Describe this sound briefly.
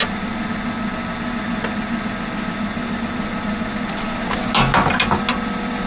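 A John Deere 6155R tractor engine running, heard from inside the cab, with a few clicks and knocks.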